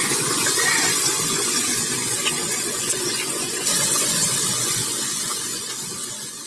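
Potato pakoras deep-frying in hot ghee in a metal wok: a steady sizzle with a few small crackles, fading away over the last couple of seconds.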